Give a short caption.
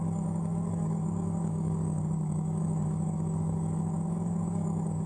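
DJI Phantom quadcopter's motors and propellers droning steadily, heard from the camera mounted on the drone itself.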